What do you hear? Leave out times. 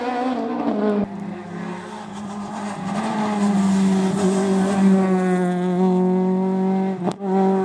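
Several rally cars in turn, driven fast, engines revving hard and rising and falling in pitch through gear changes and braking.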